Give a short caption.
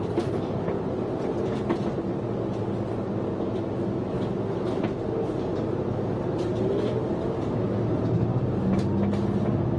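City bus running, heard from inside: a steady engine and drivetrain drone with a whine that rises and falls in pitch as it speeds up and slows, and frequent clicks and rattles from the body.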